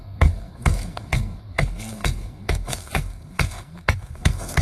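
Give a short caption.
Wood-on-wood knocking.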